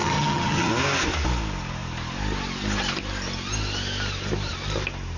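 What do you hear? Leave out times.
Can-Am Maverick X3 side-by-side's three-cylinder engine idling.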